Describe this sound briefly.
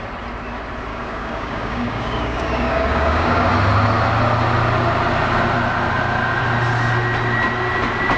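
Diesel works shunting locomotive running past at low speed.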